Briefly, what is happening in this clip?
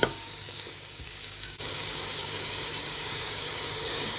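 Chopped onions and garlic sizzling in hot olive oil in a stainless steel pot while being stirred.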